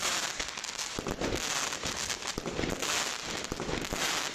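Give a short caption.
Fireworks going off.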